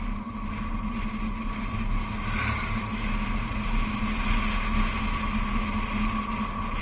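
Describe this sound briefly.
BMW Z4 Coupé driving along at road speed, heard from a camera mounted on the outside of the car: a steady rush of wind, tyre and engine noise.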